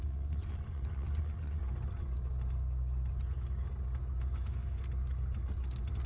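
John Deere 50G compact excavator's diesel engine running steadily under working load, heard from inside the cab. Scattered sharp cracks and clicks come through as the toothed bucket works through brush.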